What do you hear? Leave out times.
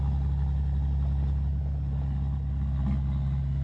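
Small crawler bulldozer's diesel engine running steadily as the machine pushes and spreads loose soil.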